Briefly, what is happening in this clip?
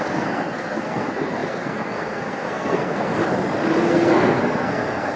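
BMW F 850 GS Adventure's parallel-twin engine running as the bike is ridden over loose gravel.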